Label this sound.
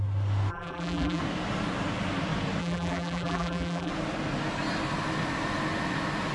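air compressor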